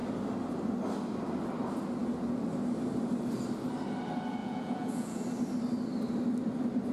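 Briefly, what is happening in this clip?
Em-type (81-704/705/706) Leningrad metro train running into the station and slowing to a stop.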